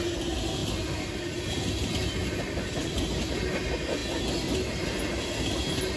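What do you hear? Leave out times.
Freight train of tank cars rolling past close by: steel wheels running on the rails in a steady, continuous noise that swells and eases slightly.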